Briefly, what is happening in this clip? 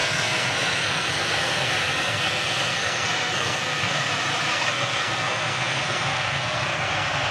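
Boeing 787 Dreamliner's twin turbofan engines at takeoff thrust during the takeoff roll.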